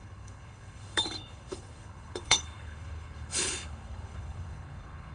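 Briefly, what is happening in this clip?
Metal parts of a fire-heated samovar clinking and briefly ringing as they are handled.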